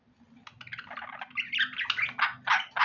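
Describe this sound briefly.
Several pet budgerigars chattering together.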